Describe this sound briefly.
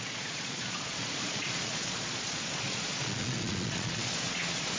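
Water in a church baptistry pool splashing and sloshing steadily as people wade and move through it, a dense rain-like wash of noise with a few soft low swells.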